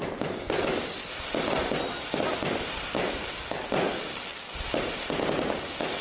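Aerial fireworks display: a rapid barrage of shells and comets launching and bursting overhead. After a brief lull at the start, dense bangs and crackling follow one another several times a second.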